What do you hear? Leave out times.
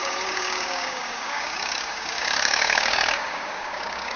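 Tractor engine running.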